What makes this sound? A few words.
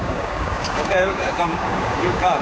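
speech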